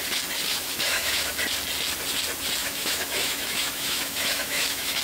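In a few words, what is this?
breathing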